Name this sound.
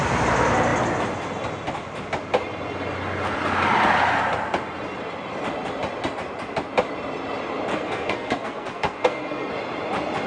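train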